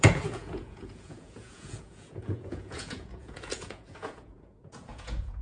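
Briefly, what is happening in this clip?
A grey hard-shell suitcase being handled.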